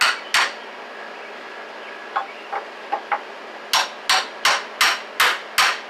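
Hammer striking a reclaimed wooden bed frame to knock its boards loose: two sharp blows, then a few lighter taps, then a steady run of blows a little under three a second near the end.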